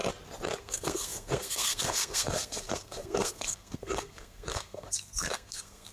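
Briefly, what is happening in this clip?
Close-miked mouth crunching and chewing of blended shaved ice.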